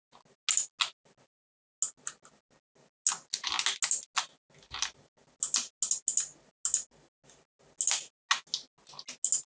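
Computer mouse clicking while drawing brush strokes: scattered sharp clicks, some in quick runs of two or three, with short quiet gaps between them.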